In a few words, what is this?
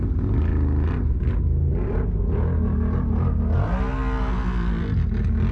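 ATV engine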